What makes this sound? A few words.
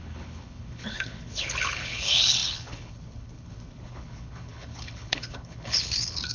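mini washing machine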